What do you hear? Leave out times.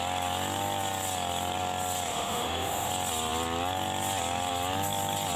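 Backpack brush cutter's small petrol engine running hard while cutting tall grass, its pitch wavering up and down.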